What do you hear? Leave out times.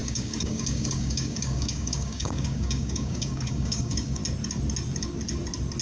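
Antique French Succes wind-up alarm clock ticking steadily.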